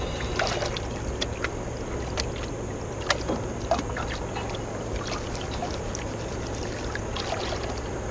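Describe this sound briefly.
Gold pan being swirled and dipped in shallow river water: irregular sloshing and small splashes, with short clicks throughout.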